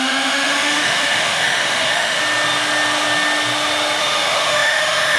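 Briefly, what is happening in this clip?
Air-cooled spindle of a Leapion 1325 CNC router spinning up.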